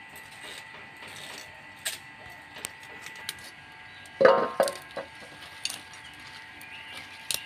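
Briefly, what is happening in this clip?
Stem amaranth stalks being cut against a bonti's fixed blade, giving scattered small clicks and snaps.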